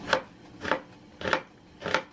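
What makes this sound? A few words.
knife chopping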